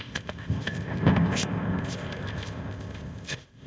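Handling noise as a cardboard firework tube is set upright on grass: rustling and scraping with a few sharp clicks in the first second and a half. The sound drops out briefly near the end.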